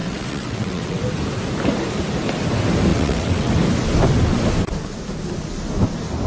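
Torrential wind-driven rain and strong gusting wind in a storm, a dense, continuous rush with a heavy rumble from gusts hitting the phone's microphone. The sound shifts abruptly about four and a half seconds in.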